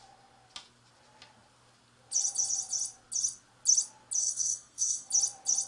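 Cat wand toy waved above kittens, giving a run of quick, high-pitched chirping bursts, about two or three a second, starting about two and a half seconds in. Earlier there is a single sharp click.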